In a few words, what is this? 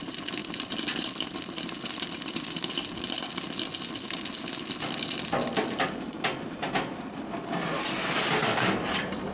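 gas grill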